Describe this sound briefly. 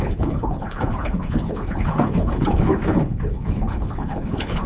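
Wind buffeting the microphone over water lapping against the hull of a small aluminium boat, with scattered light clicks.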